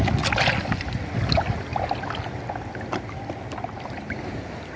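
Shallow seawater splashing and lapping around a wader and a floating plastic basin. It starts with a scatter of small splashes and clicks, then settles into a quieter, steady wash.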